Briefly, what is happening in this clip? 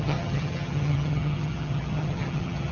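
Steady low rumble of passing street traffic, with a couple of faint clicks.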